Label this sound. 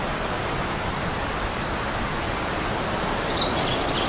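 noise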